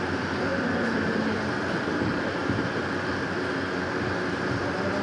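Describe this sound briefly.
Steady, even whooshing room noise at a constant level, like a running fan or air-conditioning unit, with no distinct events.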